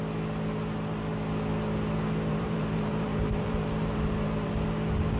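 Steady electrical or mechanical hum with a background hiss, with a few soft low thuds in the second half.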